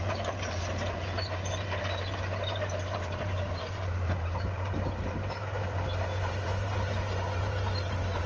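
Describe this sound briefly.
Shantui bulldozer's diesel engine running steadily with a deep, even drone, with scattered small clicks and clanks over it.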